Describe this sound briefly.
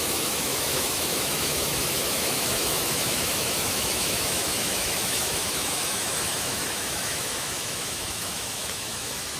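Steady rushing of a stream running over rocks.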